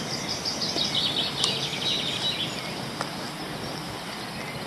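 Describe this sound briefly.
Steady open-air rush of background noise.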